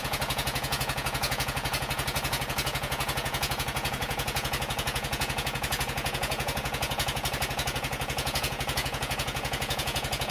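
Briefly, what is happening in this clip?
Boat engine running steadily with a fast, even chugging beat.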